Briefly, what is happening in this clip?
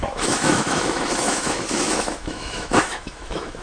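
A person slurping instant ramen noodles.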